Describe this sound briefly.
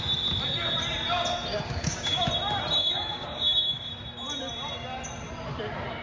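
Indoor youth basketball game: a basketball dribbling and bouncing on a hardwood court, with brief high squeaks of sneakers on the floor, amid echoing voices of players and spectators in a large gym.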